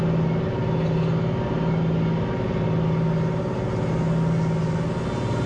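Tractor engine running steadily while pulling an eight-bottom plow through the field, heard from out by the plow with the rush of the working ground. The tractor is under only a moderate load with this plow.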